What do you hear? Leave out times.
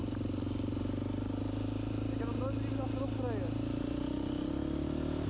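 Honda XR400 single-cylinder four-stroke motorcycle engine running under way.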